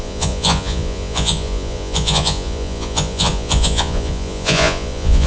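Computer keyboard being typed on: irregular key clicks, some in quick runs, with one louder click about four and a half seconds in.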